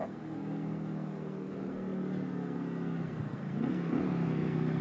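Yamaha Mio scooter's single-cylinder four-stroke engine running as the scooter approaches, growing louder, with a brief rise in pitch about four seconds in.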